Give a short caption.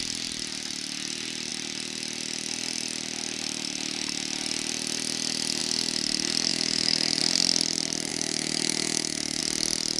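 Saito FA-72 four-stroke glow engine of an RC Corsair running.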